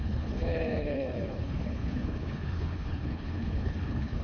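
Motorcycle running at highway speed, heard as a steady rush of wind over the microphone with the engine underneath. A short tone that slides gently downward comes through about half a second in.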